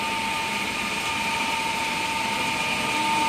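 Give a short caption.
Bank of electric motors on a fiber cement board processing machine running, with a steady whine.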